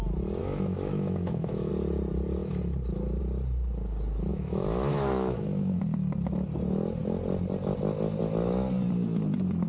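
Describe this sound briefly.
Honda sport ATV engine running and revving as it is ridden, its pitch rising and falling again and again.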